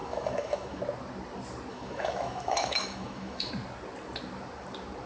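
Two people sipping soda from drinking glasses, with a few small clinks and knocks as the glasses are handled and lowered; the sharpest knock comes about two and a half seconds in.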